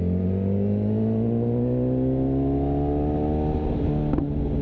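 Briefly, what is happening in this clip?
BMW S1000RR inline-four engine and exhaust heard from the rider's seat.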